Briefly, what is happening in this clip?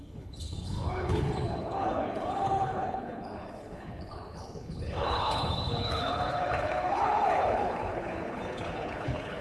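Indoor volleyball match: sharp slaps of the ball being hit and landing on the hardwood floor, mixed with players shouting and calling out, all echoing in a large gym.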